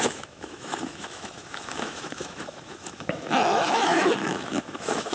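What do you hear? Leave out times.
Handling of a small fabric first-aid pouch as it is set down and opened: scattered rustles, clicks and crinkling of the packaged items inside.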